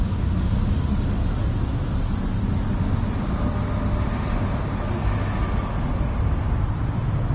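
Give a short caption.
Road traffic on a city street.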